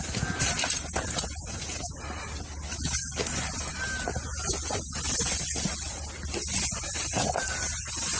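Komodo dragons feeding on a deer carcass: faint, scattered rustling, snapping and tearing of flesh and leaf litter over a steady high hiss, with one sharper snap late on. A few brief faint chirps sound in between.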